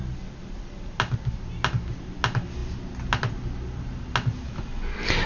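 About seven faint, irregularly spaced clicks of a computer mouse being clicked, over a low steady hum.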